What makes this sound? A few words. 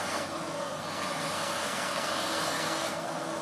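truck engine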